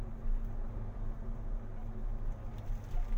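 Car driving through deep flood water, heard from inside the cabin: a steady low rumble of the engine with the wash of water against the car.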